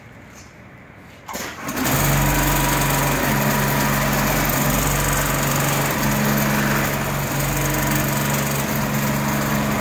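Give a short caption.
HighTex FIBC911-400H automatic programmable big-bag sewing machine running a stitch cycle.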